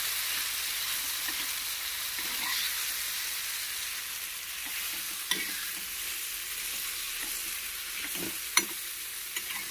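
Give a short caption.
Spiced eggplant bharit sizzling in oil in a frying pan as a flat spatula stirs and scrapes it. There are a few sharp clicks of the spatula against the pan.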